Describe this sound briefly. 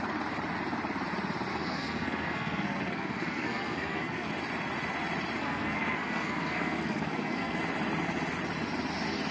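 Military helicopter turbines and main rotor running close by, a loud steady noise.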